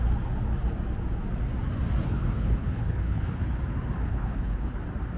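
Steady road traffic noise from cars passing on a busy road, mixed with the low rumble of a pet stroller's wheels rolling over uneven paving tiles.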